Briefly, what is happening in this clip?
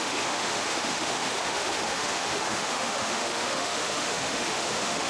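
Small waterfall splashing into a rock pool: a steady rush of falling water.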